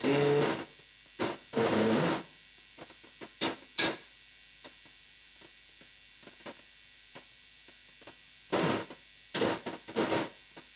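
A man's voice in a few short bursts with long pauses between them. In the pauses there is a low steady hum and scattered small clicks, with one sharper click about three and a half seconds in.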